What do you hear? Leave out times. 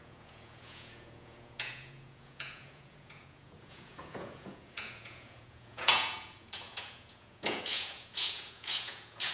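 Quarter-inch drive socket ratchet worked in steady back-and-forth strokes.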